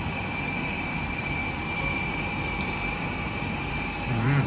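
Steady mechanical room hum, as from indoor ventilation or air conditioning, with a faint high whine held on one pitch.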